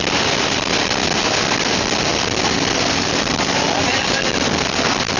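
Steady loud noise inside a Kerala State RTC super fast bus driving through rain: rain on the windscreen and body blended with engine and wet-road tyre noise.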